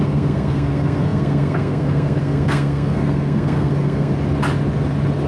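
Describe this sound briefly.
Indesit IDC8T3 condenser tumble dryer running mid-cycle with a steady low hum.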